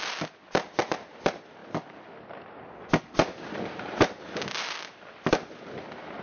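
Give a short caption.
93-shot 'Street Fighter' consumer fireworks battery (cake) of up to 30 mm shots firing in quick succession.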